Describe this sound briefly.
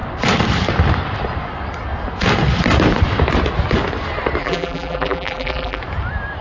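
Aerial fireworks display: shells bursting one after another in sharp, irregular bangs over a low rumbling echo.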